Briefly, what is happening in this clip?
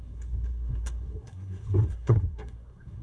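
Steady low rumble on a small fishing boat.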